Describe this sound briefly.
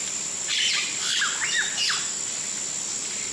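Birds chirping in short, scattered calls over faint steady background noise.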